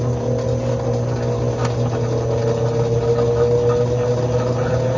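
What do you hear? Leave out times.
Consul top-load washing machine starting its spin.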